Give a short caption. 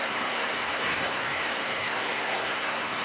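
A steady, high-pitched insect drone runs throughout.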